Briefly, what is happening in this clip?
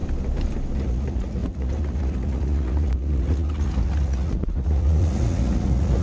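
Chevrolet LS3 6.2-litre V8 swapped into a Land Rover Defender, heard from inside the cabin while driving: a steady, deep exhaust drone.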